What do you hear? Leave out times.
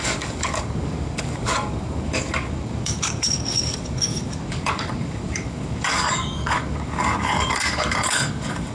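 Small nickel-plated steel parts of a 1954 Tonka toy trailer being handled and fitted together by hand: hinge plates, a pin and a nut clicking and clinking against each other and the bracket. The clicks are light and irregular.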